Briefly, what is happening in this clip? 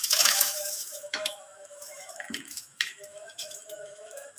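Metal spatula stirring honey-and-butter-coated cornflakes in an aluminium wok.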